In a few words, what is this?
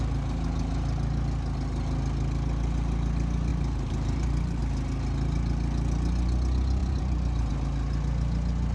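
forklift engine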